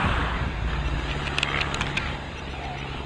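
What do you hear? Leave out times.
Small aircraft flying overhead.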